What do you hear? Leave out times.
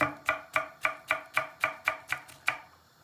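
A kitchen knife slicing green peppers on an end-grain wooden cutting board.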